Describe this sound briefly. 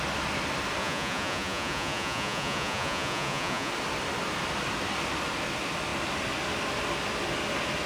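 Steady room noise: an even hiss with no distinct events, like a fan or air conditioning running.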